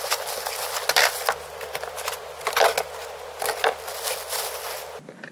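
Plastic wrapping crinkling and a cardboard box rustling as the contents of a parcel are pulled out and handled, with a few sharp knocks. The loudest knocks come about a second in.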